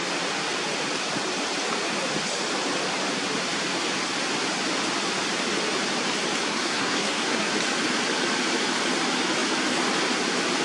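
Steady, even rushing background noise with no distinct calls or knocks.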